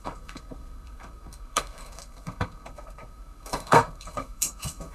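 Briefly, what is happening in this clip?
Cardboard packaging being handled and opened.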